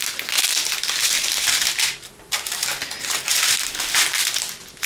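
Small clear plastic bags of diamond painting drills rustling as they are handled and shuffled through, in uneven spurts with a short pause about two seconds in.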